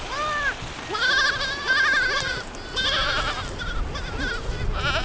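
A herd of Spanish goats bleating, with several calls overlapping and following one another, some of them long and wavering.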